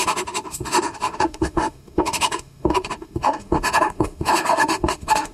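Felt-tip marker writing in cursive on a sheet of paper: quick scratchy pen strokes in bursts, with short pauses between words.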